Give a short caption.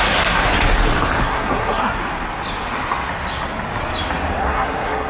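Traffic on a city street, vehicles swelling past and fading away several times, over a constant low rumble of wind on the microphone.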